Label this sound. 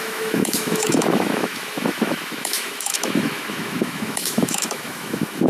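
air rifle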